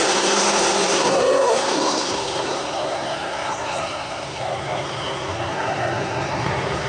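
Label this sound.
diesel pickup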